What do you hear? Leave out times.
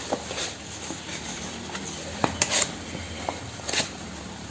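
Light handling of an open paperback textbook: a few soft taps and short paper rustles.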